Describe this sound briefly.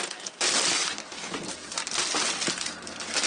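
A cardboard parcel being opened and its packaging handled.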